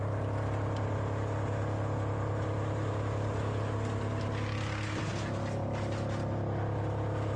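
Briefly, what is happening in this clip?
A large engine running at low speed.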